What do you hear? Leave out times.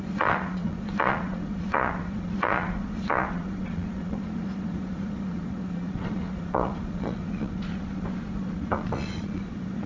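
Large kitchen knife cutting a cucumber on a bamboo cutting board.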